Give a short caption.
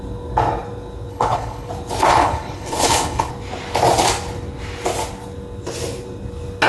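Knife chopping vegetables on a cutting board in scattered single strokes.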